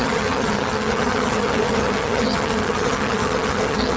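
Honeybees buzzing around an open hive during a frame inspection, a steady, even hum.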